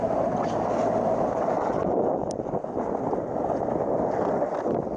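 Rushing, scraping noise of a body sliding down a wet, soapy plastic-sheet slide, heard through a body-worn action camera, with wind buffeting the microphone. A sharp thump a little past four and a half seconds in is the loudest sound.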